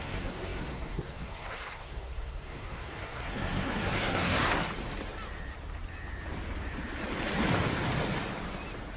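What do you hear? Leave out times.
Ocean waves breaking and washing in.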